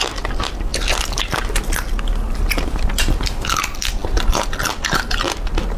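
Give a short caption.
Close-miked crunching and chewing of raw marinated small crab, the shell cracking between the teeth in many quick, irregular crunches.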